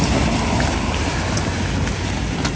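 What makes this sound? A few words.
suitcase wheels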